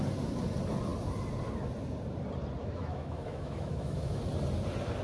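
Roller coaster train rumbling along steel track overhead, loudest as it passes at the start and settling into a steady low rumble, with wind on the microphone.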